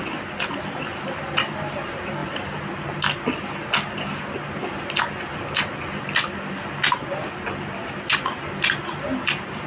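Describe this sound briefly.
Close-miked eating sounds.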